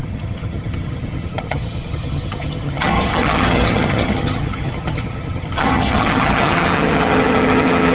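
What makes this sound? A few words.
concrete pump engine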